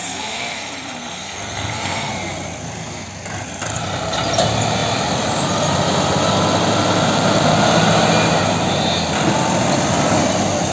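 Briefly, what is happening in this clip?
Diesel farm tractor engine working hard as the tractor moves over rough cleared ground.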